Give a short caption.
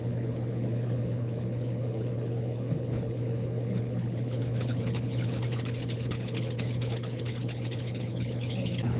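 Wire whisk working flour in a stainless steel bowl.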